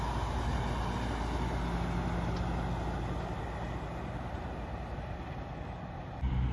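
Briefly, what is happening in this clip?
Diesel semi-truck engines running and pulling away as tractor-trailers move through an intersection. The engine note rises and falls.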